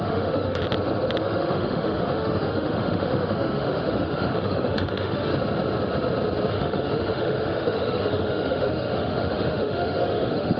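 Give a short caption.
Steady wind rush over a bicycle-mounted camera microphone as a road bike coasts downhill at about 35–42 mph, with a dozen or so sharp ticks scattered through it.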